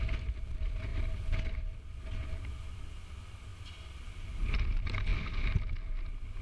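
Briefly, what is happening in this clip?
Wind buffeting an outdoor microphone.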